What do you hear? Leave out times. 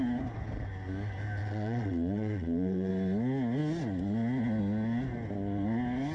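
Two-stroke dirt bike engine heard from the rider's position, revving up and falling back over and over as the throttle is worked along the track.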